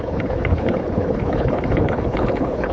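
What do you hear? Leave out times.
Motorcycle engine running with a steady low hum that grows louder.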